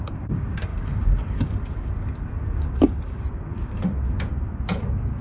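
Scattered knocks and taps as a catfish is swung aboard and flops on the boat's aluminium deck, with the sharpest knock about three seconds in, over a steady low rumble.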